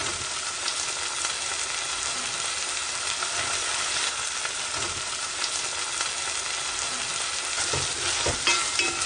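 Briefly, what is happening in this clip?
Chopped onion and rice sizzling in oil in a saucepan as the rice is toasted for risotto, with steady frying hiss throughout.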